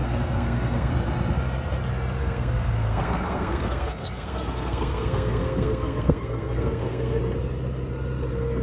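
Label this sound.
diesel engine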